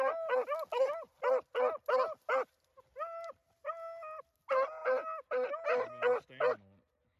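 A pack of hunting dogs giving voice while running a rabbit: quick, short barks about three a second, two longer drawn-out bawls near the middle, then more quick barking with a deeper-voiced dog joining in near the end.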